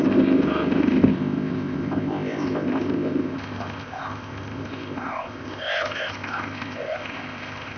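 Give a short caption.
Scattered shouts and calls from players across an open sports field.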